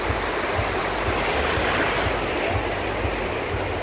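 Small Black Sea waves breaking and washing around a wader in shallow water, swelling a little midway, with wind rumbling on the microphone.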